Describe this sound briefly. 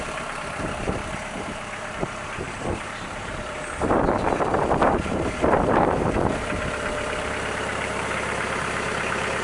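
Kubota L2501 compact tractor's three-cylinder diesel engine idling steadily.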